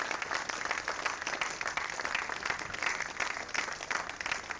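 Audience applauding, a dense steady clapping of many hands that carries on without a break.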